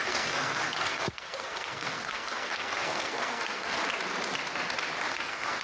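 Audience clapping and applauding steadily, with one sharp click about a second in.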